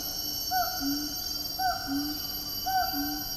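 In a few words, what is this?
animal call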